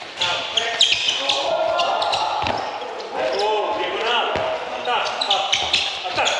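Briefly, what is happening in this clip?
Handballs repeatedly bouncing and thudding on a wooden sports-hall floor and being caught and blocked, with indistinct voices, echoing in a large hall.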